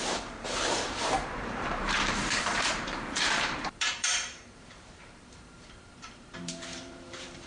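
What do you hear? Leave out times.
Packaging being handled.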